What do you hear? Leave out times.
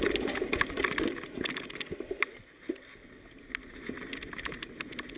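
Mountain bike descending a rough, bumpy dirt trail: steady rumble of the tyres over the ground, with many sharp clicks and rattles from the bike shaking over the bumps.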